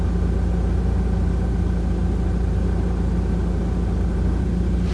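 Steady low hum in a car cabin, with a short hiss just before the end.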